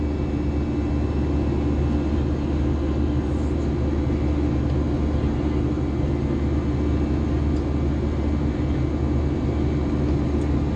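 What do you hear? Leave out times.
Cabin noise of an Airbus A321 airliner climbing out after takeoff: a steady, unchanging low rumble of jet engines and airflow with a constant hum and faint steady whine over it.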